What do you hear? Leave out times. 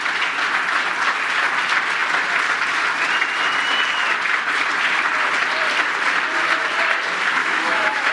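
Large audience applauding steadily, with scattered voices calling out and a whistle through the clapping.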